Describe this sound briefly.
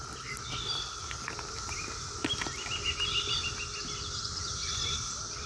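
Steady, even drone of a distant periodical cicada chorus, with a higher insect hiss above it and scattered bird chirps.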